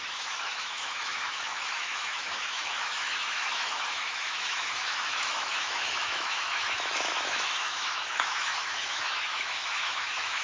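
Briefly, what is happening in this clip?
Heavy rain falling steadily: an even, unbroken hiss of raindrops.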